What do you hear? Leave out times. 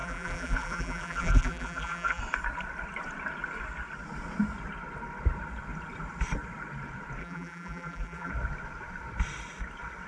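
Underwater sound recorded by a diver's camera: scuba regulator breaths.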